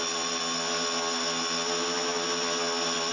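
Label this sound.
multicopter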